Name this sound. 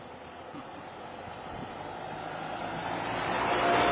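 truck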